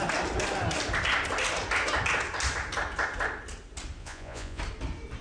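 Congregation applauding: dense clapping for about four seconds, then thinning out to scattered claps and thuds.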